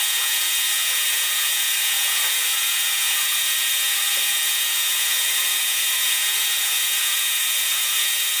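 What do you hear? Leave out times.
Small metal lathe running steadily with a high whine, its chuck spinning and the cutting tool working a small brass disc.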